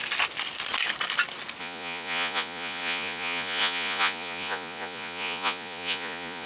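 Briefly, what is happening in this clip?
Metal parts of a Volvo 850 automatic transmission clinking, clattering and scraping as its clutch drum and plates are handled and taken apart by hand, in irregular light knocks.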